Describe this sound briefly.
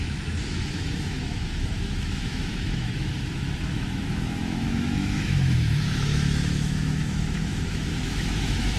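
City street traffic on a wet road: a steady hiss of tyres with engine hum.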